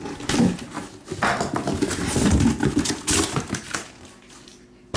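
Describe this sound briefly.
A cardboard case of sealed trading-card boxes being opened and unpacked by hand: irregular rustling and scraping of cardboard and plastic shrink-wrap, with many short knocks as the boxes are handled.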